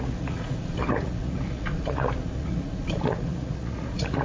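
A person gulping a drink down from a glass mason jar, a swallow about once a second.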